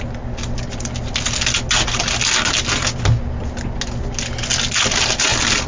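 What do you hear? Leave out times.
Foil trading-card pack wrappers crinkling and tearing.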